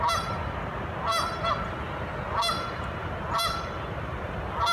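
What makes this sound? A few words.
goose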